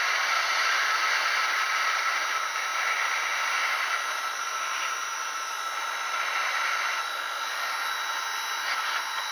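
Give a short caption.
Hot-air heat gun blowing on a laptop mainboard's graphics chip to reflow its solder.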